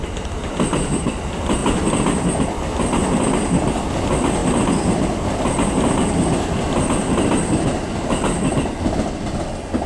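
Narita Express electric train passing close below, with a steady rumble and repeated clacks of its wheels over the rail joints. A thin high whine comes and goes over it, and the rumble eases near the end.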